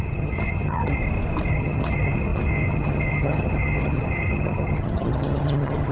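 Crickets chirping in a steady high trill with a regular pulse, which cuts off about five seconds in. A few faint ticks sound through it.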